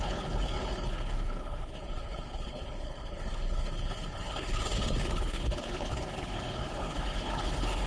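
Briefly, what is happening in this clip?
Mini bike's small engine idling.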